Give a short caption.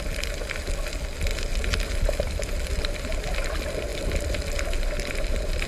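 Underwater ambience picked up by a submerged camera: a steady, muffled low rumble of water with scattered faint clicks and crackles.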